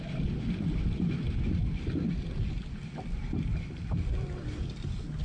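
Small waves lapping unevenly against the hull of a fishing boat, a low irregular sloshing with some wind buffeting mixed in.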